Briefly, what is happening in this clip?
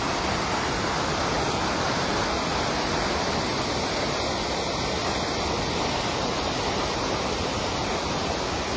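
Floodwater rushing and churning through an open earth channel: a steady, unbroken sound of turbulent water.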